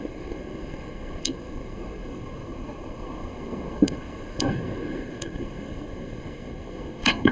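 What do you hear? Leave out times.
Scattered single clicks of a computer mouse over near silence, about eight in all, unevenly spaced.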